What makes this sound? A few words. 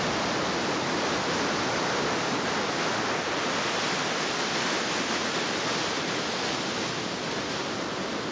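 ocean surf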